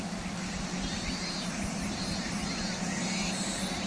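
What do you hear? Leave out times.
A steady low engine drone under an even wash of outdoor noise.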